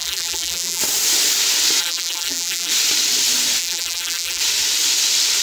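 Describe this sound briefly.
Ginger-garlic paste sizzling in hot oil with fried onions in a steel pot.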